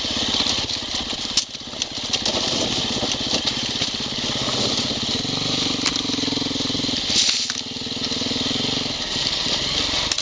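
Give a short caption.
Off-road motorcycle engine running over a rough, rocky trail, its note rising and falling with the throttle, with stones and debris clattering in sharp clicks throughout.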